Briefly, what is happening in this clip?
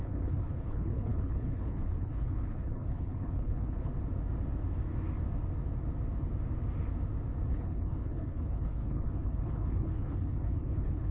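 Car driving at a steady speed: a constant low rumble of engine and tyre noise on the road, with a few faint small ticks.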